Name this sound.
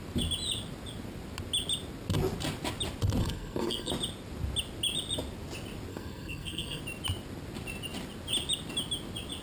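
chicks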